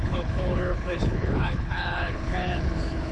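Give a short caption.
Doosan GC25P-5 propane forklift engine idling steadily, with wind buffeting the microphone.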